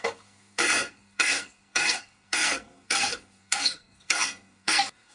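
Hand file rasping on a copper plumbing fitting, in about nine even strokes a bit under two a second, taking roughly 3 mm off its collar.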